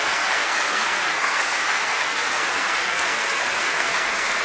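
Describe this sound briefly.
Large concert audience applauding: dense, steady clapping from many hands.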